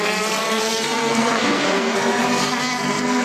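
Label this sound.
race car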